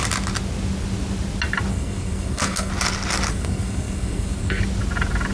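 Go stones clicking sharply onto a wooden Go board as moves are played, in short clusters of clicks: at the start, around two to three and a half seconds in, and near the end. A faint steady low hum runs underneath.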